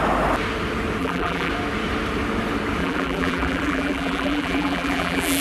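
Class 66 diesel-electric freight locomotive, with its two-stroke V12 engine, running through the station hauling freight wagons. The engine note is steady over the noise of the wheels on the rails, and there is a short high hiss near the end.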